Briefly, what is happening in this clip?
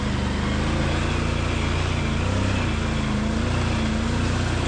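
Can-Am Outlander XMR 850 ATV's V-twin engine running steadily while riding, its pitch wavering slightly with the throttle.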